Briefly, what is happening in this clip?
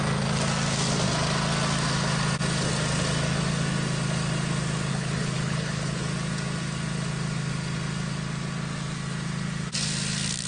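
Kawasaki engine of a DR brush cutter running steadily on its replacement carburetor.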